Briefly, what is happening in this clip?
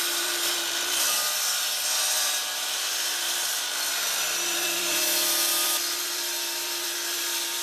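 DeWalt FlexVolt brushless sliding miter saw spinning up with a rising whine.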